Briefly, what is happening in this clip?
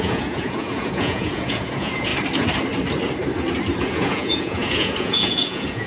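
Bumper cars running around the rink.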